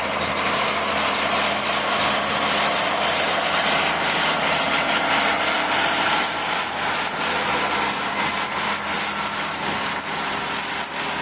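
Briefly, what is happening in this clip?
A tractor engine running steadily while towing an 80 ft end-tow implement, with a continual clatter and rattle from the implement.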